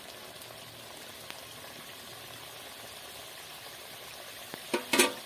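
Ridge gourd and fish curry simmering in a kadai, a steady bubbling hiss. About five seconds in, a spatula scrapes against the pan, twice in quick succession.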